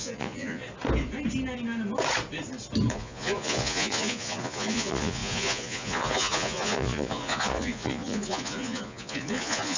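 Cardboard trading-card hobby boxes being handled and opened by hand: a string of short knocks and thunks as the boxes are moved and set down, with rustling of cardboard and wrapping as a box top is opened.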